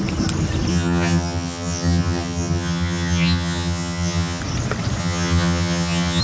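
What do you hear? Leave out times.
Insects chirring steadily in one high-pitched drone, with a few faint small clicks.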